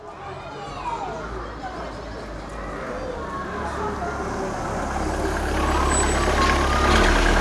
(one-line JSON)
{"title": "Manlleu, Barcelona, España - Col-legi el Carme", "date": "2012-10-06 12:49:00", "description": "Col-legi el Carme", "latitude": "42.00", "longitude": "2.28", "altitude": "454", "timezone": "Europe/Madrid"}